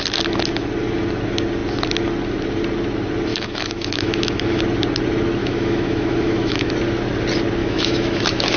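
Clear plastic packaging bag crinkling in the hands as a bagged pendant necklace is turned over, in scattered short crackles, over a steady low background hum.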